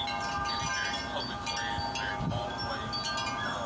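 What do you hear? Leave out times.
Chimes ringing, several long tones at different pitches overlapping.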